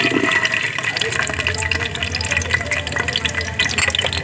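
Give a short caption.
Chopped onion tipped into hot ghee in a pan, sizzling and crackling as it starts to fry.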